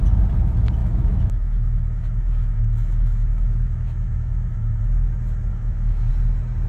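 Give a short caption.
A Ford 302 (5.0 L) V8 pulling a 1966 Ford F100 pickup along the road, heard from inside the cab as a steady low rumble with road noise.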